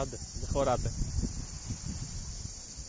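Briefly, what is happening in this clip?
Steady high-pitched buzz of cicadas in the summer heat.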